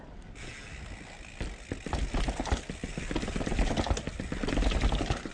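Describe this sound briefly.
Mountain bike being ridden fast: tyre noise with the chain and frame rattling over the ground, and wind buffeting the helmet or chest camera's microphone.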